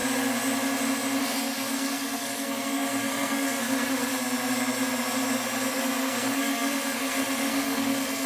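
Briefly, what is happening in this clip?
Octocopter's eight 2820 brushless motors and propellers humming steadily in flight, heard close up from the craft's own camera.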